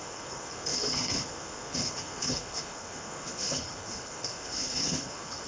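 Filleting knife slicing through a smoothhound shark fillet: quiet, irregular short scrapes and clicks from the blade, the longest scrape about a second in.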